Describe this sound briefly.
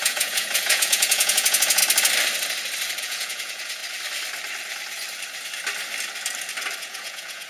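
Small engine of a homemade mini off-road car running hard, with a fast, even popping beat.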